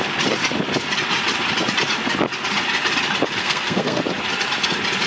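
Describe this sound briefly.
The three radial engines of a 1929 Ford Trimotor running at low power. Wind buffeting the microphone partly masks them, with gusty swells in loudness.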